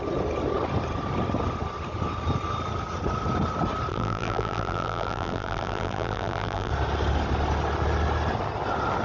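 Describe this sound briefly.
Yamaha FZ V2 motorcycle's single-cylinder engine running while riding, over steady wind and road noise.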